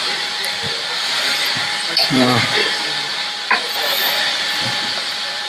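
A short, low vocal sound from a person, falling in pitch, about two seconds in, over a steady hiss with a faint steady tone and a few brief clicks.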